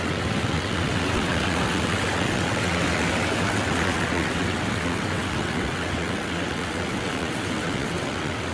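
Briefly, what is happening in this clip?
Ocean surf: small waves breaking and washing up the beach in a continuous hiss and rush.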